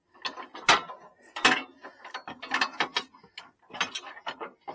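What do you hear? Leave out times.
Steel parts of a Dearborn tractor jack knocking and rattling as it is handled and fitted to a tractor's lift arms.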